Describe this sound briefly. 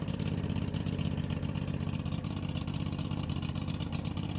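2001 Mercury 50 hp two-stroke outboard running steadily at idle on a stand, with water splashing from its lower unit.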